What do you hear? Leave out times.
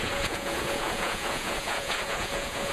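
A dryer blowing air through a Bernese Mountain Dog's coat: a steady rush of air with a constant whine, and crackling as the airflow and fur hit the microphone.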